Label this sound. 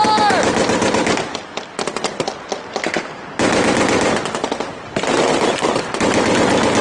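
machine gun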